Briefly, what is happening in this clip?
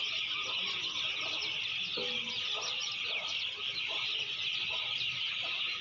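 Dense chorus of many small birds chirping continuously, with a few short, low clucks from an Aseel rooster scattered through it.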